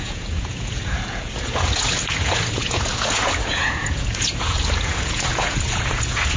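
Hands digging and scooping in waterlogged mud and shallow muddy water: wet squelches, sloshes and short splashes, the loudest about two and three and a half seconds in.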